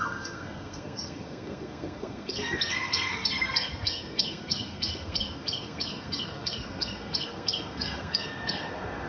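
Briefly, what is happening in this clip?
Wild bird calls.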